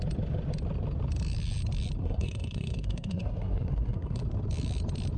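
Fishing boat's diesel engine running steadily under short, repeated bursts of rapid clicking from the fishing reel while a hooked king mackerel pulls and takes line.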